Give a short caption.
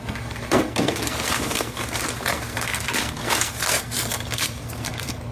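Dry boxed stuffing mix tipped into a pot of crumbled cornbread and worked in by hand.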